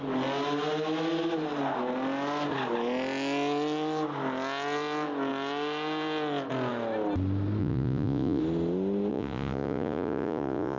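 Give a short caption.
Car engine revving hard over and over.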